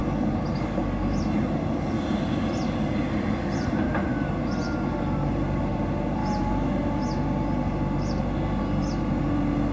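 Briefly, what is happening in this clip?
JCB backhoe loader's diesel engine running steadily under working load as the backhoe digs and swings soil.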